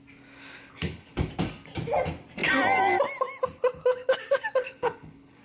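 A person laughing in a quick string of short bursts lasting a couple of seconds, preceded by a few sharp knocks.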